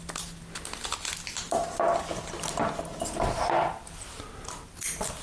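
Brown paper rustling and crinkling as it is handled, pressed around a small block and cut with scissors, with a string of small irregular clicks and taps.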